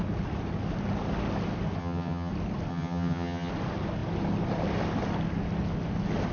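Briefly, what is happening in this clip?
Waterside ambience: wind and lapping water swelling and easing over a steady low machine hum.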